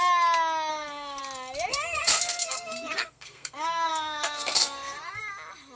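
A high human voice making two long, drawn-out vocal calls, each sinking slowly in pitch and then swinging upward at the end.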